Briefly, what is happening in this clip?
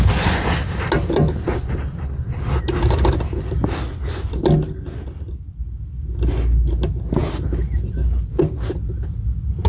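Hand ratchet clicking in irregular runs as bolts are run down and tightened, mixed with scraping and rubbing against the floor carpet and a low handling rumble.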